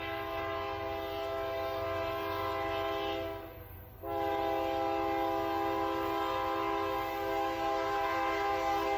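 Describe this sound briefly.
Diesel freight locomotive's multi-note air horn sounding as the train approaches. It gives two long blasts, a short one and two more long ones, growing louder as the locomotive nears. This is the standard grade-crossing signal.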